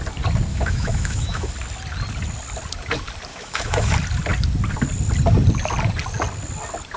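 Water lapping against the hull of a small wooden boat, with a fluctuating low wind rumble. There are scattered light clicks throughout, and a short, high, thin tone repeats every second or so in the background.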